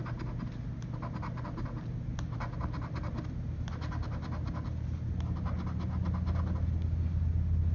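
A coin scraping the scratch-off coating from a paper lottery ticket, in four quick bursts of rapid strokes. The scraping stops about a second before the end.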